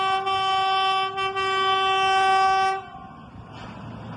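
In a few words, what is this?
train horn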